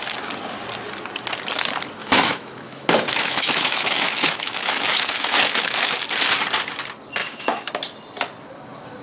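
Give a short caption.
Plastic packaging of a new scooter brake cable crinkling and rustling as it is handled and opened.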